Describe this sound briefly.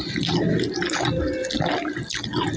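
Close-up wet eating sounds: chewing with many small, sharp mouth clicks, and fingers working curry-soaked rice on a plate.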